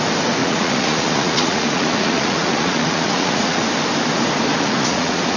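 JR East 701 series electric train standing at the platform with its onboard equipment running: a steady rushing hum. Two short high squeaks come about one and a half and five seconds in.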